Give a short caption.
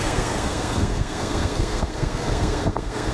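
Wind rushing over the microphone of a moving motorcycle, steady and loud, with the drone of its engine and road noise underneath.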